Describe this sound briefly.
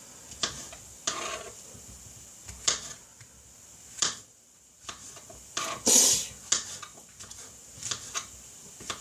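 Kitchen knife chopping white button mushrooms on a wooden surface.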